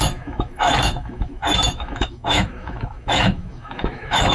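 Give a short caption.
1967 Wilton Bullet bench vise being cranked by its handle to close the new jaws.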